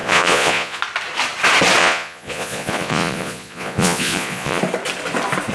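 Cardboard shipping box being opened and rummaged: the flaps scrape and rustle and plastic-bagged fishing baits crinkle inside, with a few sharp knocks, the loudest about a second and a half and three seconds in.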